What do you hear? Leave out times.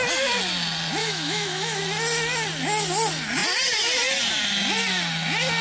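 1/8-scale RC off-road buggies (Mugen MBX7, Losi 8ight 2, Sworkz) running around the track, their motors revving up and down with pitch rising and falling sharply as they accelerate and brake.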